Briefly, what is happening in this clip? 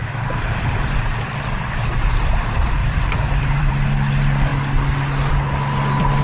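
Small fishing boat on the water.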